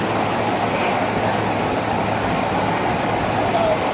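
Steady city street traffic noise with vehicles running close by, over a constant low hum.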